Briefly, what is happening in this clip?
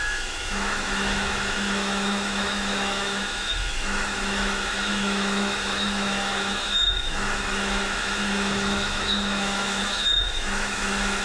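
Seco High Feed 2 indexable milling cutter running at about 4000 rpm and pocketing alloy steel at high feed, a steady machining noise.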